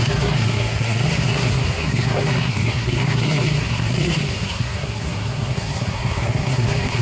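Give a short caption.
Several motor scooter engines running at low speed, the sound swelling and easing as the scooters ride by.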